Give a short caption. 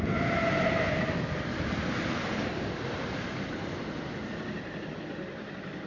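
Electric freight trains passing: the locomotive and freight wagons rumble and clatter over the rails.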